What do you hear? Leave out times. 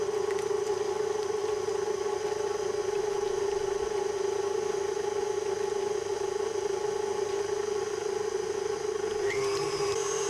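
KitchenAid Artisan stand mixer running at a steady pitch, its wire whisk beating cream-cheese filling with a freshly added egg.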